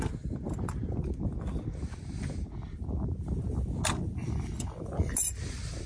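Two sharp clicks about a second apart, late on, as parts of a tank float valve assembly are handled, over a low steady rumble.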